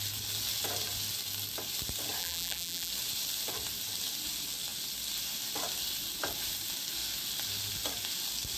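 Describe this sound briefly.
Capsicum and onion pieces sizzling in hot oil in a non-stick frying pan, stirred with a spatula that scrapes and taps the pan at irregular moments, about a dozen times.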